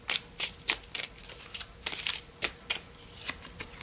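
A deck of oracle cards shuffled by hand: about a dozen quick, irregular snaps and flicks of card against card.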